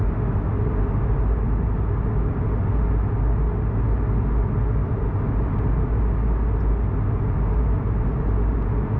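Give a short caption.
Steady cabin drone inside an Airbus A220-300 in flight: the hum of its engines and the rush of air along the fuselage, heavy in the low end and unchanging.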